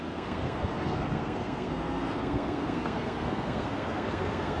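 Ocean surf breaking and washing over a rocky shoreline, a steady rushing sound, with wind rumbling on the microphone.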